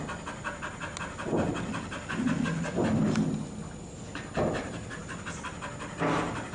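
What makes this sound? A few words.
dog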